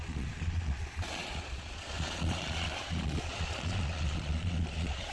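Wind-driven small waves lapping at a lakeshore, an even watery hiss that grows stronger about a second in, with gusts of wind buffeting the microphone throughout.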